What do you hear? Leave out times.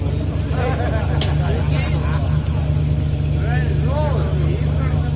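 Off-road 4x4's engine running at a steady speed with an even, unchanging hum, under faint background voices.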